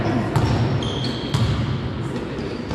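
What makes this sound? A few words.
ball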